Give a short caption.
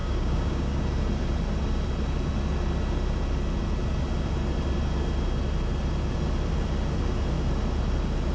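Helicopter in flight, heard from inside the cabin: a loud, steady drone from the rotor and engine, with a faint, constant high whine over it.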